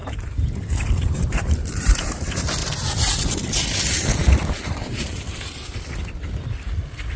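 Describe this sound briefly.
Gusty wind rumbling on the microphone throughout, with a flock of great-tailed grackles calling over it.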